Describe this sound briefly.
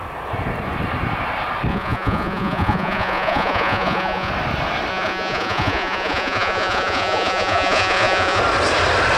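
Airbus A320-200 airliner on final approach.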